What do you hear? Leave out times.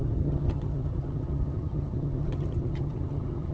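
A car driving at about 45–50 km/h, heard from inside the cabin: steady low road and engine rumble, with scattered light clicks.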